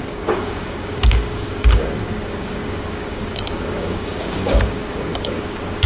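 Sparse computer keyboard and mouse clicks while working at a computer, some clicks in quick pairs. A few dull low thumps come in between, over a faint steady hum.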